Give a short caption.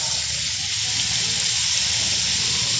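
Battered chicken deep-frying in a wok of hot oil: a steady sizzling hiss, with clinks of metal utensils against the pan as the pieces are stirred.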